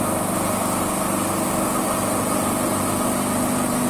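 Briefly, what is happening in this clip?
MAXIS automatic carpet washing machine running.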